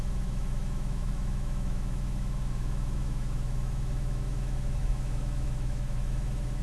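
A vehicle engine idling steadily, a low even hum heard from inside a stopped car's cabin.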